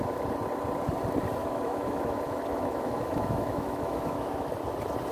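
Fishing boat's engine running steadily, a constant low hum with a steady tone.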